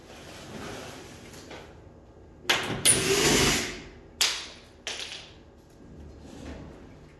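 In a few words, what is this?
drill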